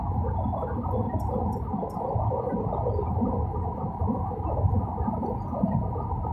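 Airliner cabin noise on approach: a steady low drone of jet engine and airflow, heard from a seat over the wing.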